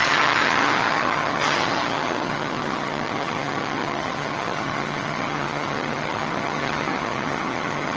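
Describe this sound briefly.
Quartz slab production line machinery running with a steady noise.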